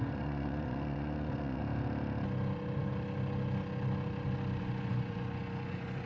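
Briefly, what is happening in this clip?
Wilesco D16 live-steam model steam engine running at a steady speed: a fast, even chuffing and clatter from the cylinder and flywheel. Its tone shifts abruptly a few times, with a couple of sharp clicks.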